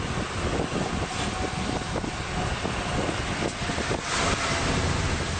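Road noise of a car driving, heard from inside it: a steady rumble of engine and tyres with wind noise, swelling a little about four seconds in.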